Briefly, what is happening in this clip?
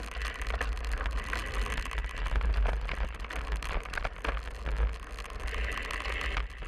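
Cyclocross bike ridden hard over rough dirt and grass: steady wind buffeting on the handlebar-mounted microphone, with tyre noise and a constant clicking rattle from the bike and mount over the bumps.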